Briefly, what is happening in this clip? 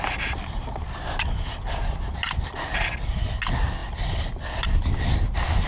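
Mountain bike ridden over grass and dirt, heard from an action camera on the rider: a steady low rumble of wind and tyres.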